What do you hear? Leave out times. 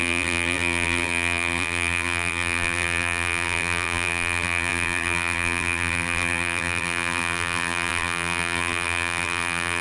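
Motorcycle ridden at speed on a track: loud, steady wind rush over a helmet-mounted camera, with the sport bike's engine running underneath, its pitch rising and falling faintly as the rider works the throttle through the corners.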